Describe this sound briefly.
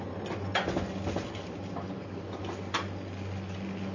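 Mountain coaster sled running along its steel rail: a steady low rumble with scattered clicks and knocks.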